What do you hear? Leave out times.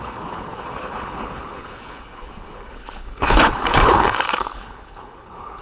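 Windsurf board planing over choppy water, heard from a camera mounted low on the board: a steady rush of water and wind.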